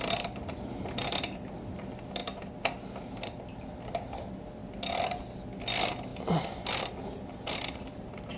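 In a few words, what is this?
ratchet wrench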